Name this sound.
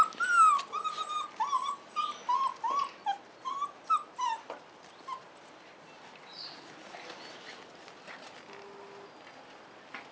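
puppy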